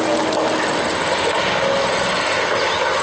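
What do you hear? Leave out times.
Distant heavy earthmoving equipment: an excavator and dump trucks running, with a low steady machine noise and irregular knocks and clanks scattered through it.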